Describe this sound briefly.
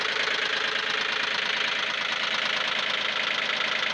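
Jinma 284 tractor's diesel engine running steadily with a fast, even clatter.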